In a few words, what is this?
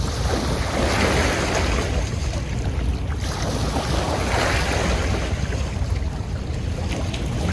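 lake waves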